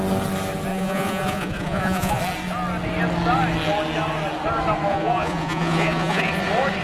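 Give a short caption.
Several four-cylinder stock-car engines racing on a short oval track at once, their pitch rising and falling as the cars circulate.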